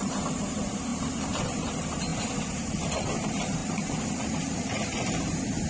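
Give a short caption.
Diesel engine of a Tata Hitachi 210 Super excavator running steadily at a low pitch.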